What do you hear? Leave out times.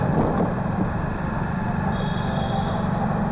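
Motorcycle engine running steadily as the bike cruises slowly along a town street, with road and traffic noise around it.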